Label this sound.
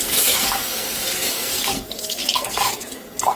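water tap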